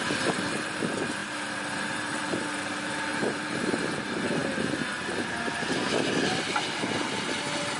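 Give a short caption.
Doosan DX225LCA crawler excavator's diesel engine running steadily under working load as it digs sand and swings the loaded bucket over a truck.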